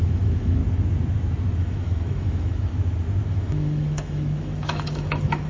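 Low steady workshop hum that changes pitch about two-thirds of the way through. Near the end come a few light clicks as the steering damper shaft is handled and set in a bench vise.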